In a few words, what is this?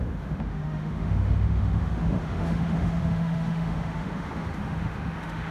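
car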